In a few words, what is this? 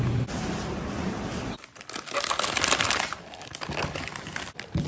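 plastic packaging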